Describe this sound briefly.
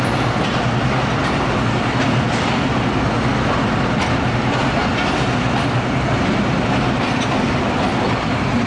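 Train running on its track, a steady rumble of wheels and carriage with a faint clickety-clack over the rail joints, heard from aboard the moving train.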